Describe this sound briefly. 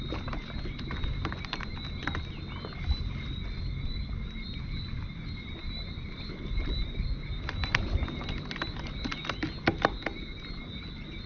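A steady, high-pitched chirping chorus of small night creatures.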